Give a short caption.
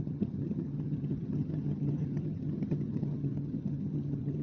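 Several trials motorcycle engines idling together, a steady low engine sound with small rises and falls.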